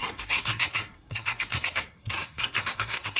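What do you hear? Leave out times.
Fine-grit sandpaper rubbed back and forth over a thin cardstock die cut.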